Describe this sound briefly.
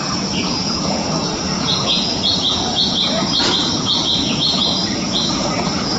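Insects giving a steady, high-pitched drone, over which a bird calls: two drawn-out even notes.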